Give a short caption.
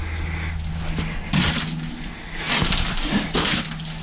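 Footsteps crunching over a debris-strewn floor.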